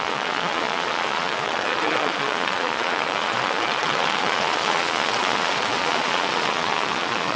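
A creek rushing steadily, a constant even hiss of running water.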